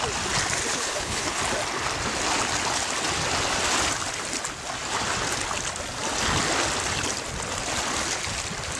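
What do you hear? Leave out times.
Wind buffeting the microphone.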